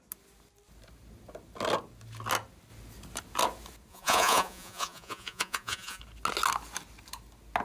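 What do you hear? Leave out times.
Hands opening and handling small plastic containers and a lip gloss tube: scattered clicks, taps and pops of plastic lids and caps.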